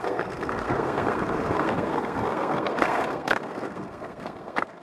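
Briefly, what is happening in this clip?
Skateboard wheels rolling over paving slabs in a steady rumble.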